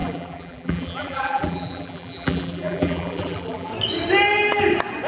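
Basketball dribbled on a hardwood gym floor, the bounces echoing in the hall, with short high squeaks from players' shoes and voices calling out on the court.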